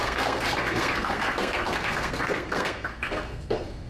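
A small audience in a meeting room applauding with dense, irregular clapping that thins out and stops near the end.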